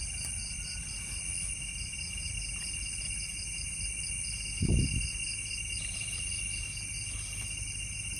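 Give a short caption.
Night insect chorus: several steady shrill trills at different pitches, one of them pulsing rapidly. A few dull low thumps, louder than the chorus, come and go.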